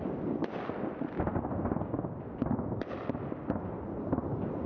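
Fireworks display heard from about two kilometres away: a continuous rumble of overlapping aerial shell bursts, with a few sharper cracks standing out, most of them in the second half.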